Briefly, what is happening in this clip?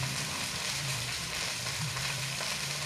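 Steady sizzle of food frying in hot oil in a wok on a gas burner, growing slowly quieter, with a few small ticks and pops.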